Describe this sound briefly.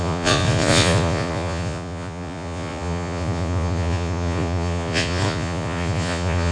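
A metal utensil scraping and knocking against a stainless steel pot while chicken and eggplant are stirred, with a few sharper clanks, over a steady low hum.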